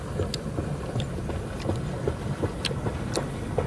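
Eating sounds: scattered sharp clicks and smacks, several a second at irregular spacing, over a low steady rumble.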